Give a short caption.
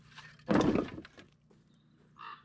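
Cut firewood logs dropped into a wooden pallet crate, wood knocking on wood.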